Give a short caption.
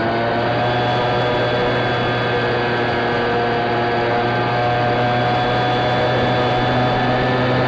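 RC plane's motor and propeller running, picked up by the onboard microphone.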